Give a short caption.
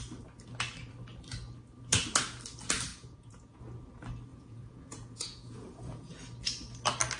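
Snow crab legs being cracked and picked apart by hand: irregular sharp cracks and small crackles of shell.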